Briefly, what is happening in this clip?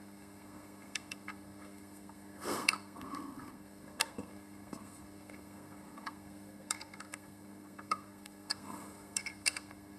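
Irregular metallic clicks and taps of an Allen key working the bolts of a monitor-arm desk clamp, with the metal parts knocking as they are handled. A faint steady low hum runs underneath.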